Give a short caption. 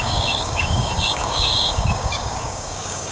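Marsh wildlife calling.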